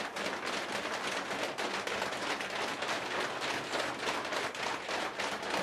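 A group of young rugby players stamping their feet rapidly on a hard changing-room floor, running on the spot to warm up: a fast, steady clatter of many footfalls.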